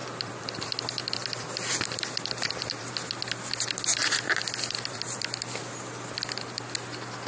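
Green iguana eating leafy salad greens: quick, faint crisp clicks as it bites and tears the leaves. The clicks are thickest in the middle, with a short rustle of leaves about halfway through, then thin out near the end.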